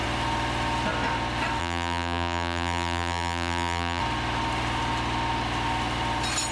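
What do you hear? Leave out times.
Hydraulic drive of a small horizontal pipe-jacking boring machine running steadily: a constant machine drone with a steady whine, with a few faint clicks and knocks along the way.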